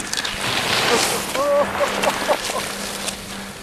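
Skis swishing softly through powder snow as a skier turns, with a brief faint distant call from a person about one and a half seconds in.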